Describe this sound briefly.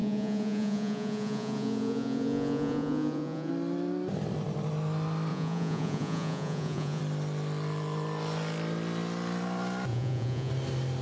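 Motorcycle engines revving as bikes lean through a bend and accelerate out of it, the engine note climbing in pitch through the gears. Several times the sound jumps abruptly from one bike to another.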